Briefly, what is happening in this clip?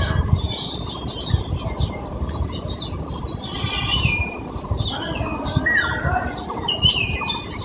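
Small birds chirping and calling over and over.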